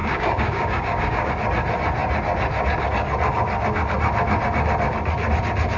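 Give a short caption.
Hand sanding a rusty steel cleaver blade: a wooden sanding block with abrasive paper is rubbed back and forth over the metal in steady, rapid strokes, scraping off rust.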